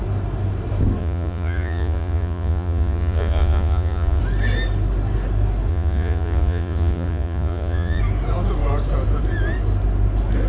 Alt-Treptow, Berlin, Deutschland - restaurant boat, ambience
Sunday evening ambience at Rummelsburger See, river Spree, near a group of restaurant boats, sound of the exhaust, young coots, and other details.
(SD702, Audio Technica BP4025)